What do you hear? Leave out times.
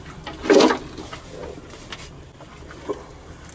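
Gloved hands pulling a matted mass of tree roots and sludge out of a blocked drain at the bottom of a brick manhole.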